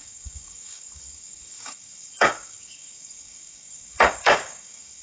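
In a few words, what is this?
wood knocks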